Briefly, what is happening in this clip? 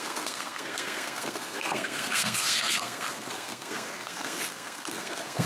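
Footsteps through dry leaves and twigs with brush rustling against clothing, in a slow, halting walk.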